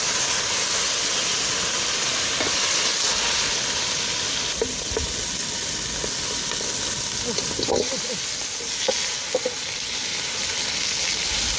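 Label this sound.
cooking pot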